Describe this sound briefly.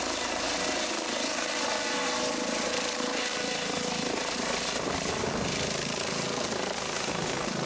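Eurocopter EC135 air ambulance helicopter lifting off and climbing away: loud, steady rotor and turbine noise with a constant whine running through it.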